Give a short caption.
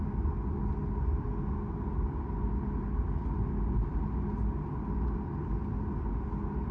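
Boeing 737 MAX 8 taxiing, heard from inside the cabin: a steady low rumble with the engines' even hum at several pitches, and a few faint ticks.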